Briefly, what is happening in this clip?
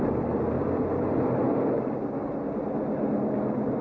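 Diesel garbage truck driving closer.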